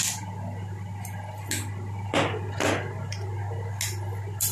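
Small sharp clicks and taps of a screwdriver against the metal parts of a DAM Quick spinning reel, about eight at irregular intervals, the loudest about two and a half and three seconds in.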